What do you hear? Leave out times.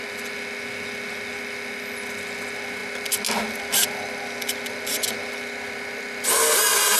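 Wooden boards being handled and set down on a workbench, with a few sharp clacks.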